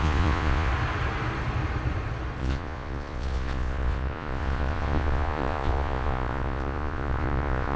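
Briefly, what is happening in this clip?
City street traffic noise heard from a moving bicycle.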